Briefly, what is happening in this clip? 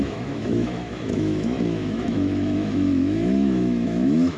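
Beta X Trainer 300 two-stroke dirt bike engine revving up and down continually under throttle on a steep, rough trail climb, its pitch rising and falling with each blip.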